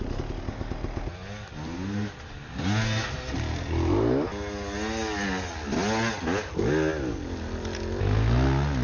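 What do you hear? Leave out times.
Enduro dirt bike engine revving up and down over and over as the throttle is opened and shut in quick bursts, with a few knocks and clatter from the bike.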